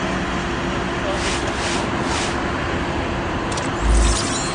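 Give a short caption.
Street traffic: trucks and cars passing.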